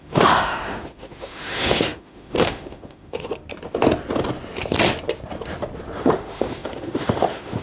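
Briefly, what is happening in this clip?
Snap-off utility knife cutting through a plastic courier mailer and the taped cardboard box inside it, with irregular scraping, crackling and tearing of plastic and cardboard as the parcel is pulled open.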